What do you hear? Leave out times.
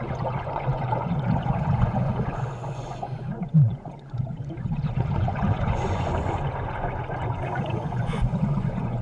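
Underwater scuba diving sounds.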